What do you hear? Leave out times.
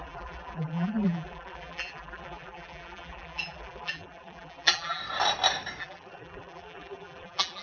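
Spoons and forks clinking and scraping on ceramic plates and bowls during a meal: scattered light clicks.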